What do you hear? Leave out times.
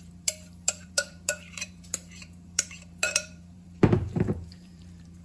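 A metal spoon scraping and clinking against a glass mixing bowl as a sticky casserole mixture is scooped out into a baking pan.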